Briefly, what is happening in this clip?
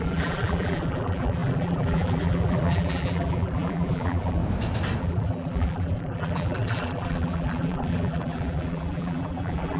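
Freight train's intermodal well cars rolling past.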